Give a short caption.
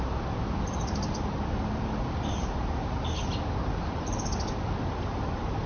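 Asian brown flycatcher singing.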